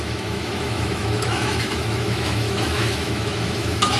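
Metal spatula stirring and scraping vegetables frying in a kadai, with a steady sizzle and a few light scrapes, and a sharper clink of metal on the pan near the end, over a steady low hum.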